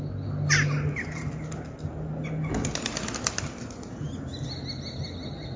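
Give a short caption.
Birds calling.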